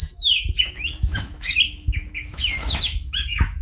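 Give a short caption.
Oriental magpie-robin singing in full voice: a rapid, unbroken run of short, varied whistles and chirps, many sliding up or down in pitch. A low background rumble runs underneath.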